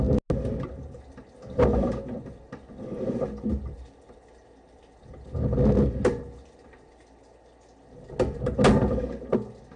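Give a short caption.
Sewer inspection camera's push cable being hauled back out of the line.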